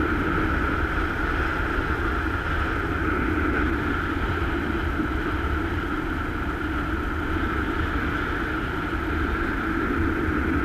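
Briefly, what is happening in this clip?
Steady rush of wind over a camera in flight under a paraglider: an even, unbroken noise with a low rumble.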